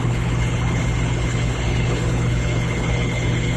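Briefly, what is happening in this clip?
Steady low hum with an even hiss from aquarium equipment running: water pumps and air bubblers on large fish tanks.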